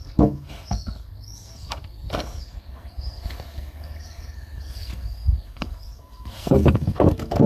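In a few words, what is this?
bird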